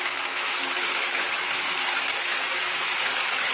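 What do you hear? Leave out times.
Model E233 series 3000 electric train running on plastic viaduct track: a motor hum with fast, dense clicking of the wheels over the track.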